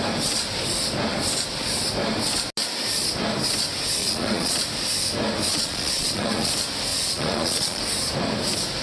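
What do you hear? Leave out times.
Stand-up pouch (four-side-seal) bag making machine running: a steady mechanical clatter and hiss that repeats in a regular cycle as it seals and punches the pouches.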